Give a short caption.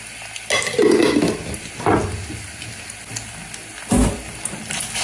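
A wooden spoon knocks and scrapes against a cooking pot as tomato paste goes in, with a few loud knocks.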